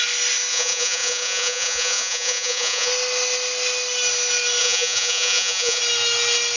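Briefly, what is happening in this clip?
Handheld Dremel-type rotary tool running at high speed, its bit grinding into the wood of a carving with a steady whine.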